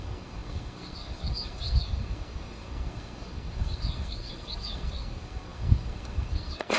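A small songbird singing two short phrases of quickly repeated high notes over a low rumble of wind. Near the end, footsteps start crunching in dry fallen leaves.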